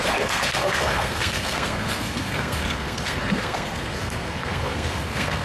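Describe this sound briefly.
Footsteps splashing through a shallow, rocky stream over a steady trickle of running water.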